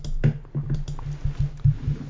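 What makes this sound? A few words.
computer keyboard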